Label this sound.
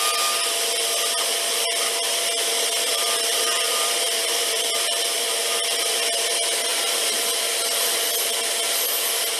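wood lathe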